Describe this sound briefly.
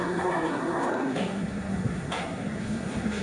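Metal ladle clanking and scraping against a wok during stir-frying, several irregular strikes over the steady rush of the wok burner.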